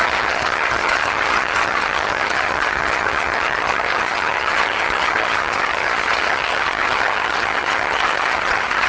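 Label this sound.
applause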